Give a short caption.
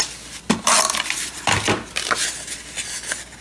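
Small clicks and knocks of craft handling: a plastic adhesive tape runner set down on the tabletop and cardstock being picked up and moved.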